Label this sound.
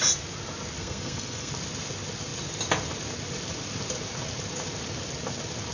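spoon stirring pot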